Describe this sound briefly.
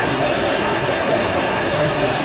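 Steady machinery noise of a York YMC2 magnetic-bearing centrifugal chiller running at part load, with a faint steady tone through it.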